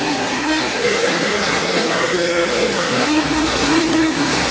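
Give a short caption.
Lifted mud truck's engine held at high revs as it churns through a mud pit.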